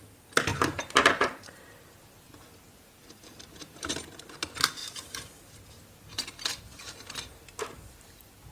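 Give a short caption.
Small screwdriver working the brass terminal screw of a kit-kat fuse on a plastic switchboard while a wire is fitted under it: scattered small clicks and scrapes.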